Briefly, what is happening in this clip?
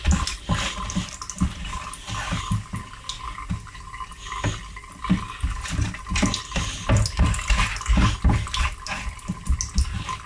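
Wet squelching and irregular clicking of a gloved hand rubbing seasoning into raw mackerel pieces and shifting them about on a baking tray.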